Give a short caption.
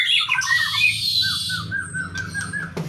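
Several caged songbirds singing at once: strings of quick repeated chirping notes.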